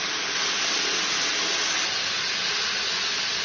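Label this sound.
tap water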